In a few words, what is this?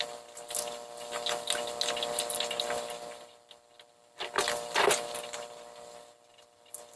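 animals in straw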